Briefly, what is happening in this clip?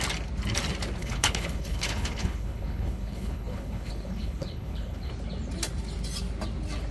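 Bamboo strips being shaved and split on a hooked knife blade: irregular scraping and sharp clicks of the blade on bamboo, over a steady low hum.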